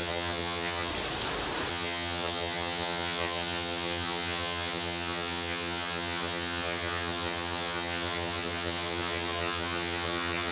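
Waterfall rushing, a steady, even noise of falling water.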